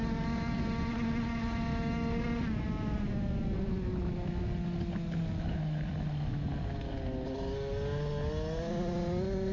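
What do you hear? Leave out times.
Onboard sound of a 65cc two-stroke youth flat track motorcycle racing.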